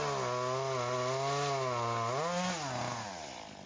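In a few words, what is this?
chainsaw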